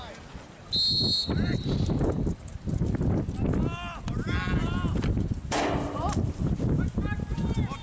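One short, high referee's whistle blast about a second in, over players and spectators shouting across an outdoor lacrosse field.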